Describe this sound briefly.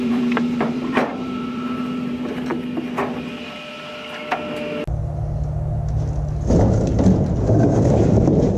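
A heavy metal wood-burning furnace being worked off a truck bed on rollers: a steady mechanical hum under a string of knocks and clanks.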